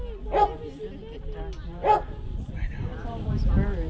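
Dogs barking: two sharp barks about a second and a half apart.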